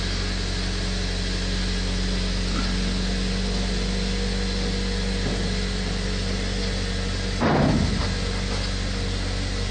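A steady low hum runs throughout. About seven and a half seconds in, one loud knock rings briefly and dies away.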